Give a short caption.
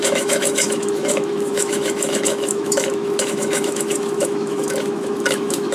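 Hands tossing raw shrimp in oil and spice rub in a stainless steel mixing bowl: wet rubbing and scraping.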